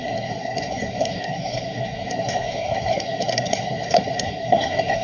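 Copper magnet wire being pulled by hand off a toroidal transformer core: faint rustling with a few sharp metallic clicks near the end, over a steady background hum.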